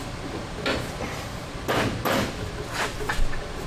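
A few sharp knocks and clanks from the bent handlebars of a mini bike being worked straight by hand. The two loudest come close together about two seconds in, followed by a duller low thud.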